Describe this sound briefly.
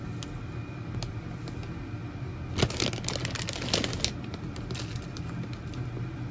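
Dry rolled oats scooped with a measuring spoon and poured into a bowl, with a few sharp rustling, crunching scrapes, over a steady whirring hum.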